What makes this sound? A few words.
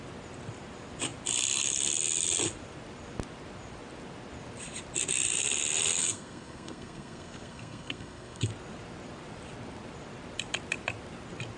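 drill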